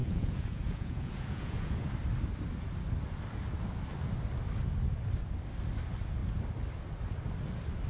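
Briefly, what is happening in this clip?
Waves breaking and washing through the shallows, with strong wind buffeting the microphone in a steady low rumble.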